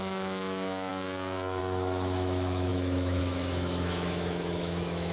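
Propeller-driven light aircraft flying past, its engine and propeller drone slowly dropping in pitch as it goes by, over a steady low hum.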